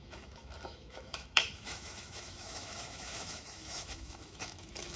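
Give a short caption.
Metal spoon clinking and scraping against a ceramic bowl in scattered light clicks.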